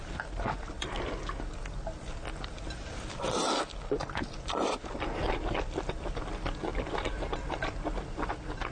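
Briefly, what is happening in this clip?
Close-miked eating sounds.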